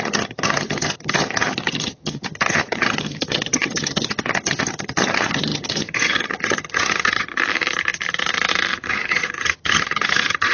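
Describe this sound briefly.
Rapid scratching and tapping with the backs of fingernails on an object, a dense run of quick scratchy strokes.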